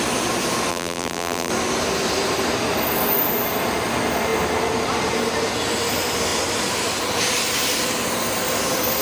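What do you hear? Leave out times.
Shinkansen train rolling slowly along the platform, a steady rumble of passing cars with a faint motor whine that slowly rises in pitch as it gathers speed.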